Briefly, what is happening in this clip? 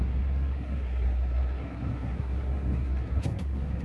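Caterpillar IT28B wheel loader's diesel engine working under load, shoving a dead wheel loader whose brakes are locked, a steady low rumble with a few sharp knocks.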